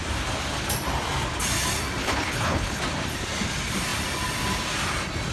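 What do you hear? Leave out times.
Loaded coal hopper cars of a freight train rolling past on a curve, their steel wheels squealing against the rail over a continuous heavy rumble.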